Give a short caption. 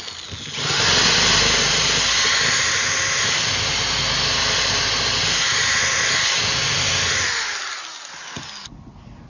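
Ryobi electric drill drilling out the rivets of a circuit breaker case.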